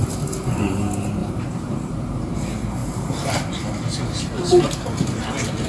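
Indistinct voices of people talking in the background over a low, steady rumble.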